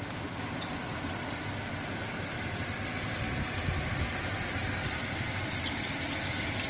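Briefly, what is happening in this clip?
Floured fish fillets frying in a pan of hot oil: a steady sizzle with a few faint pops.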